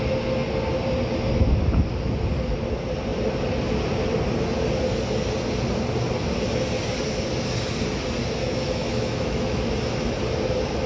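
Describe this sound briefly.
Taiwan High Speed Rail 700T trainset running through an underground station platform without stopping.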